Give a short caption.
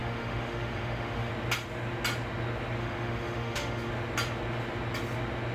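Busy commercial kitchen: a steady mechanical hum under frequent, irregular clinks and scrapes of metal utensils and pans at a flat-top griddle.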